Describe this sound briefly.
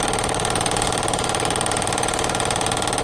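Steady, unchanging machine-like hum with hiss, running evenly through the shot changes with no other events.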